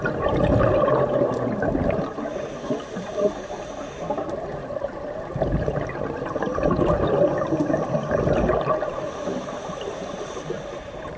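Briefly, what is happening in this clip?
Scuba breathing heard underwater through the camera housing: gurgling exhaled bubbles swelling and fading in long stretches.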